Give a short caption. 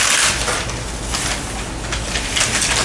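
Paper and plastic packaging being handled, rustling and crinkling on and off.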